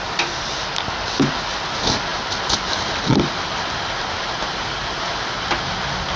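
Steady rain falling, with a scattering of sharp, irregular knocks of uneven loudness, the loudest a little before halfway through.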